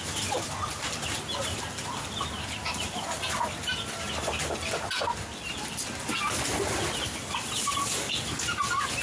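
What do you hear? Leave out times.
Domestic helmeted guineafowl flapping their wings as they fly up onto and over a fence, with scattered calls and clucks of farmyard fowl.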